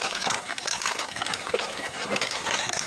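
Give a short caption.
Wooden spoked-wheel cart loaded with sacks being pushed along a dirt track: irregular wooden clicks, knocks and rattles from the wheels and frame.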